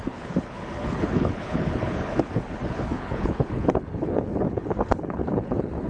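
Wind buffeting the microphone of a moving car, over low road noise, with irregular gusty pops. A faint steady tone sits underneath for the first few seconds.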